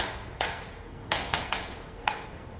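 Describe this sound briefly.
Chalk tapping on a chalkboard as it is written on.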